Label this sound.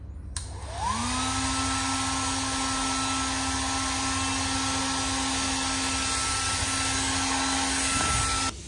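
hair dryer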